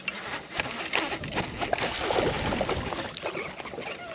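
Water splashing and sloshing at the boat's side as a hooked bass is reeled in and thrashes at the surface, with irregular sharp splashes from about a second in.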